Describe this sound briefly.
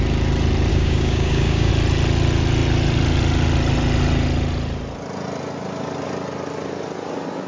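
Craftsman two-stage snowblower engine running steadily while blowing snow.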